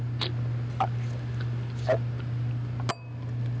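A man taking a drink: a few short gulps, about a second apart, over a steady low hum.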